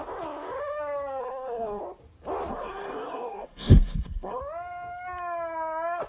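Grey kitten giving two long, drawn-out yowls that fall in pitch, with a rougher, noisier cry between them, as a hand reaches for the plush toy it is clutching: a possessive warning over its toy. A loud knock about three and a half seconds in.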